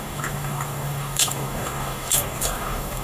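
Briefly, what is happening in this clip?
A person chewing a mouthful of rice and chicken eaten by hand, close to the microphone, with short sharp clicks and smacks at irregular intervals.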